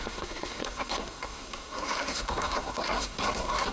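Small metal clicks and light scraping of dash-3 AN brake lines and their fittings being worked by hand through drilled holes in the floor, a scatter of faint ticks.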